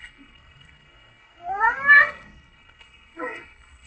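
Two short high-pitched vocal calls: a louder one rising in pitch about two seconds in, and a brief falling one near the end.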